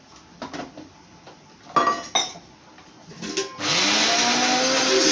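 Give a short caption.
A steel spoon clinks against an aluminium pot a few times while stirring vegetables and horse gram.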